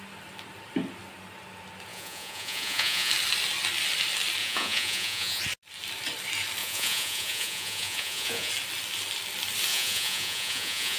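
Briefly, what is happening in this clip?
Chopped onions and green chillies, and later bitter gourd and potato slices, frying on a flat iron tawa, with a spatula stirring and scraping against the pan.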